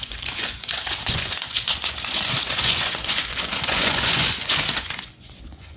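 The GoPro camera box's packaging crinkling and rustling as it is unwrapped by hand. The crinkling dies down about four and a half seconds in, leaving a few soft handling clicks.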